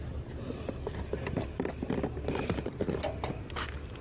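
Irregular knocks, clunks and rustling of discarded items being handled and shifted around in a dumpster, over a low steady hum.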